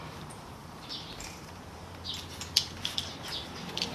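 A dog's harness being fastened: a quick run of sharp clicks in the second half, the loudest a little before three seconds in, over faint high chirps of small birds.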